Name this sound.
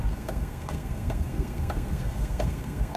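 stylus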